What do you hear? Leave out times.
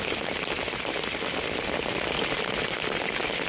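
Steady rain falling on a surface: a continuous hiss with many individual drops ticking.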